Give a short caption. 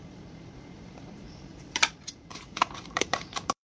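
Ingredients being tipped and dropped into a stainless steel mixing bowl: scattered light clinks and taps against the metal.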